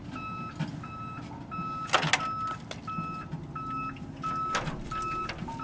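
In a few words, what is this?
backup alarm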